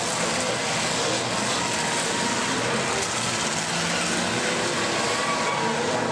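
Engines of several demolition derby cars running and revving together in a loud, dense, unbroken racket, their pitch wavering up and down as the drivers rev.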